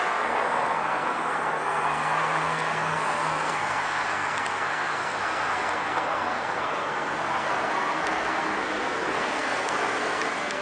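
Victorian Railways S class diesel-electric locomotives, EMD 16-567 engines, running as they haul a train slowly by: a steady engine noise with a low hum beneath it.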